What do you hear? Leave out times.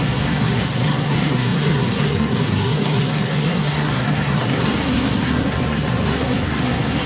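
Gas engine of a trailer-mounted wood chipper running steadily at constant speed, with no change in load.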